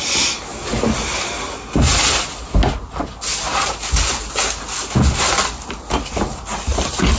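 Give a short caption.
Footsteps across a room and objects being picked up, carried and set down: a string of irregular soft thumps and knocks.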